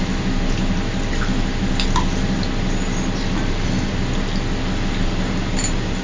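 Dal dripping and pouring from a ladle onto a plate of rice, with soft wet squishing of rice mixed by hand and a few faint clicks, over a steady background hum.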